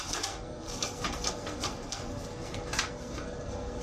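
Interior of a Metro-North M7 railcar restroom: a steady low rumble with a faint steady hum, broken by irregular sharp clicks and rattles every half second or so.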